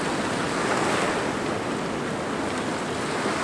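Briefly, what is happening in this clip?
Small waves breaking and washing up a sandy shore among rocks.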